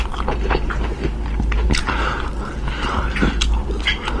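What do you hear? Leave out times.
Close-miked chewing of crisp fresh cucumber with sausage and rice.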